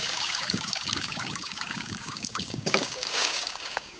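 Liquid splashing and sloshing in a plastic bowl as a bundle of pineapple suckers is dunked into a fungicide and insecticide dip, mostly in the first second, followed by faint knocks and rustles of the leafy suckers being handled.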